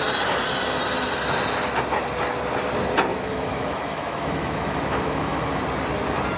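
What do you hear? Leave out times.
Matador crawler excavator working: its diesel engine running steadily under load as the arm swings and digs, with scattered metallic clanks from the bucket and steel tracks.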